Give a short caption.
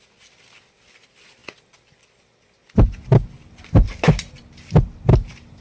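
Gloved hands handling tools and a WD-40 aerosol can on an aluminium workbench. A couple of light clicks come first.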